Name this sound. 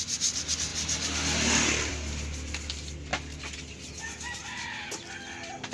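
scrubbing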